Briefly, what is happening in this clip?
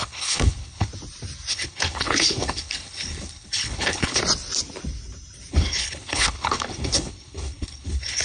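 Pages of a paperback picture book being turned and handled: scattered paper rustles and light taps, with a couple of dull thumps as the pages are flattened.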